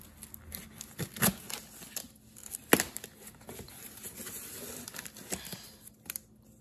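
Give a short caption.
Packing tape being cut with scissors and torn on a cardboard shipping box, with crinkling of the paper packing slip and irregular sharp clicks and rustles. The box is heavily taped, so the opening is a struggle.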